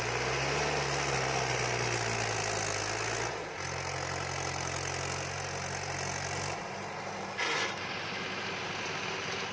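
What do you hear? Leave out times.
Mahindra tractor's diesel engine pulling a trolley loaded with soil over rough ground.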